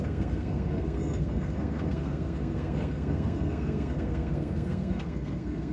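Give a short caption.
Link-Belt 160 hydraulic excavator running steadily with a low diesel hum, with a few light knocks scattered through it.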